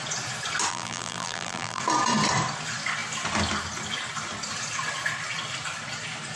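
Aluminium lid set onto a large aluminium stockpot, a ringing metallic clank about two seconds in, with a few lighter knocks of handling around it, over a steady hiss.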